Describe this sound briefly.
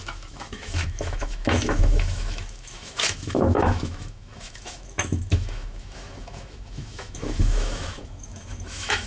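A deck of tarot cards being shuffled and handled by hand.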